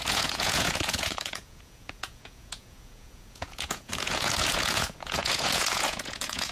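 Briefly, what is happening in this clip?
Clear plastic bag crinkling and rustling as a plush toy is worked out of it by hand.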